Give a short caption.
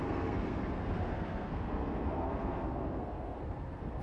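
Boeing 737 twin jet engines at take-off thrust.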